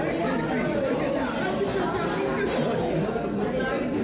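Several people chatting in a large room, voices overlapping into an indistinct murmur with no clear words.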